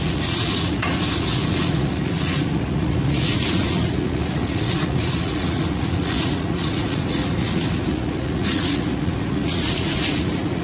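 A hand in a plastic glove turning fish pieces through thick gram-flour batter in a plastic bowl: wet squishing of the batter and crinkling of the glove in irregular short bursts, over a steady low hum.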